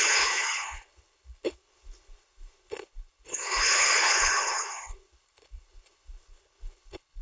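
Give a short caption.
A woman breathing.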